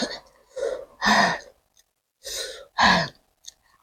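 A woman breathing hard and sighing through an open mouth: two breaths in and out, each with a softer draw followed by a louder voiced out-breath, the louder ones about one and a half seconds in and three seconds in.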